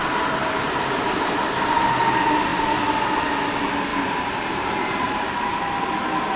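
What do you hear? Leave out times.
Train running close by: a steady rail noise with a faint high tone that slowly sinks in pitch.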